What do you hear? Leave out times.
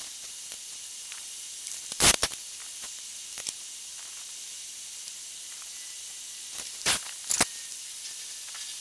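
Steady high hiss with about twenty short, sharp clicks scattered at irregular intervals.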